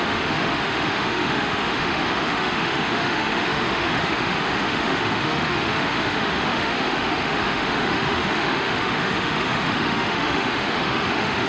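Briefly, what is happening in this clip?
San Rafael Falls, a 480-foot waterfall at full flow, heard from above its gorge: a steady, even rush of falling water.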